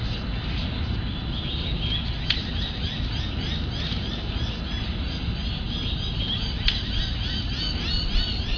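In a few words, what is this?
bird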